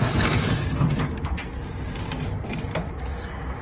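Rustling and a few light clicks as a balcony door is opened and passed through, over a steady low rumble of outdoor ambience.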